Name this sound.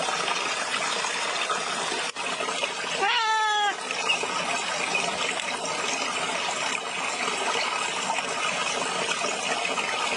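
cat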